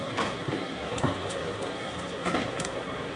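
A few sharp clicks and knocks from a push-bar exit door being handled and pushed shut. The sharpest click comes about half a second in, and a heavier thud about two and a half seconds in as the door closes.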